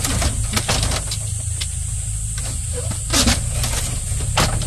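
A few sharp knocks and taps, the two loudest in the second half, over a steady low hum and a steady high-pitched tone.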